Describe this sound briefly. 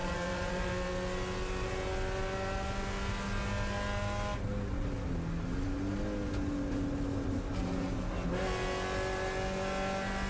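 Spec Miata race car's four-cylinder engine heard from inside the cockpit, revving hard under full throttle and climbing in pitch.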